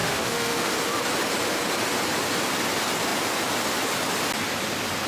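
Waterfall rushing steadily, an even wash of falling water across all pitches, easing a little near the end.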